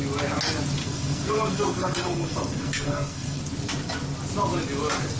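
Curry sizzling in pans on gas burners while a chef stirs it, the metal spoon clinking against the pans several times, over a steady low hum.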